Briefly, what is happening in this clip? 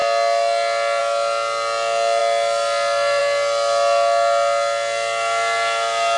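ACA Allertor 125 rotating electro-mechanical siren with a dual-tone 10/12-port rotor, sounding a steady full-alert tone: a loud chord of several held pitches.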